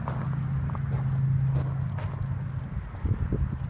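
Insects chirping in a steady high-pitched pulsed trill, about three chirps a second, over a low steady hum that stops about halfway through.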